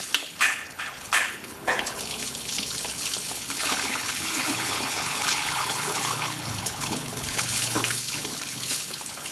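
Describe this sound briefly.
Water being scooped from a plastic bucket with a dipper and splashed and poured over a pug as it is bathed, with hands scrubbing the wet coat.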